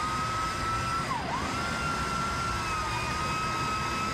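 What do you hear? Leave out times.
Electric winch on the front bumper of a Jeep Cherokee XJ pulling it through deep mud.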